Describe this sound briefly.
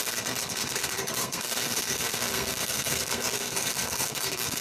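Wire-feed (MIG-type) welder arc laying a bead on a steel bar.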